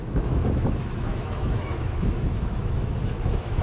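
Wind buffeting the microphone: an uneven low rumble that rises and falls.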